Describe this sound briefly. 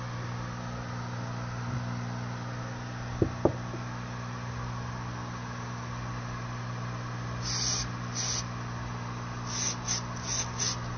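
Steady low machine hum, like a fan or motor running in the workshop.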